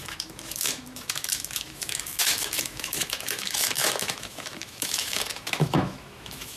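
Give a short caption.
Trading card packs being torn open by hand, their wrappers crinkling and tearing in irregular bursts.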